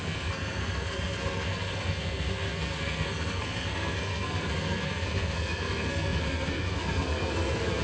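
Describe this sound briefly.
DoAll 2013-V 20-inch vertical band saw running with no cut, its drive and blade wheels giving a steady mechanical hum with a few held tones.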